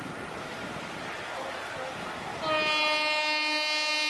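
Electric locomotive horn of a WAP-4 hauling an express sounds one long steady blast, starting abruptly about two and a half seconds in as the train approaches. Before it, steady rain hiss.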